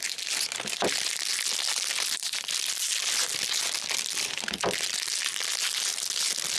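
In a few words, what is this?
card pack wrapper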